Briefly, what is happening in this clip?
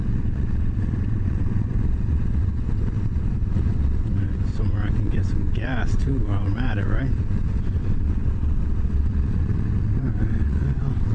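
Yamaha V Star 1300 V-twin pulling away from a stop and accelerating up through the gears.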